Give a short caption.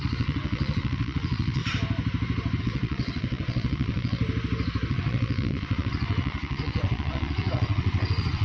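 Bajaj Pulsar N160 motorcycle's single-cylinder engine idling steadily.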